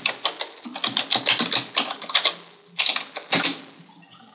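Typing on a computer keyboard: a quick run of keystrokes, then a couple of louder key presses about three seconds in.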